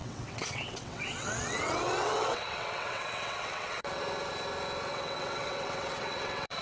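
Built-in battery-powered air mattress pump starting up: its motor whine rises in pitch for about a second, then runs steadily, blowing air into the mattress.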